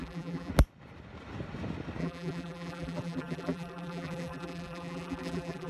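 Imasu centrifugal bathroom exhaust fan running, heard from inside its housing as a steady low rush of air. A sharp knock comes about half a second in, with a lighter click near the end.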